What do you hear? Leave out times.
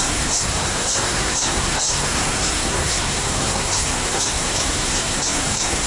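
European hedgehog courtship snorting.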